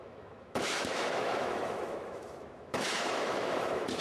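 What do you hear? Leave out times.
A consumer fireworks cake firing its aerial shots.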